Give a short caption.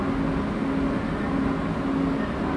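Metro train heard from inside the car as it slows along a station platform.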